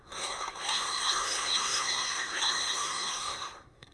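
Brushed electric motor and gear drivetrain of a 1/18-scale RC short course truck whining, the pitch surging up and down several times over about three and a half seconds, then a second short surge near the end. A rear wheel keeps locking up, which the driver can't explain.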